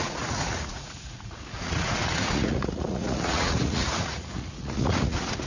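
Wind rushing over the microphone of a skier on the move, mixed with the hiss and scrape of skis carving on packed snow, swelling and easing in waves.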